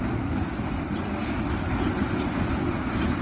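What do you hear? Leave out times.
Diesel engines of loaded lorries running as they come round a hairpin bend.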